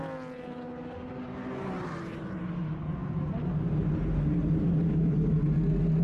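Pagani Zonda Revolucion's 12-cylinder AMG Mercedes engine, its revs falling as the car slows, then running at a steady low note as it rolls past close by and pulls up, getting louder toward the end.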